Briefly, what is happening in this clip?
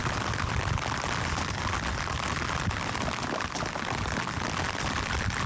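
Steady rain: a dense patter of drops close to the microphone over a low, uneven rumble.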